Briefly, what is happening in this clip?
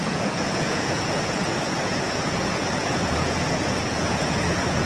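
Steady roar of a fast-flowing mountain river, with the low hum of a backhoe loader's diesel engine running faintly beneath.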